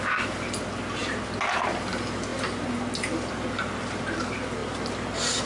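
Eating cooked mud crab close to the microphone: a handful of short crackles and wet smacks as shell pieces are picked apart by hand and the meat is chewed.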